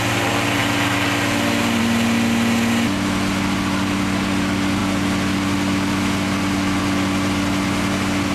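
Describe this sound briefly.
Heavy engines of salvage machinery running steadily at an even pitch, a constant low drone.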